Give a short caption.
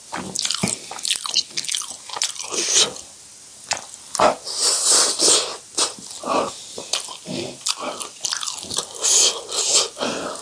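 Close-miked mouth sounds of eating spicy instant noodles: continual wet chewing with many short smacks and clicks, and now and then longer slurps as noodles are drawn in.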